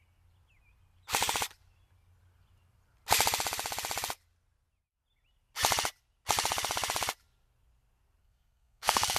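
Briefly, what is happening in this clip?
Airsoft electric gun (AEG) with a freshly assembled version 2 gearbox, run on a 9.6 V battery, firing full-auto.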